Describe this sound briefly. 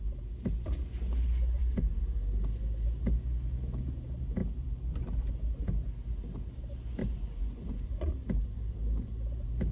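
Car driving: a steady low rumble of engine and road heard from inside the cabin, with many small clicks and knocks throughout.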